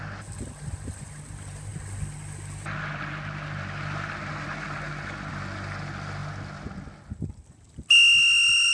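A small boat's engine hums low under wind and water rush, and stops about six and a half seconds in. About a second later comes a single loud, steady whistle blast lasting just over a second. The whistle is the loudest sound and cuts off sharply.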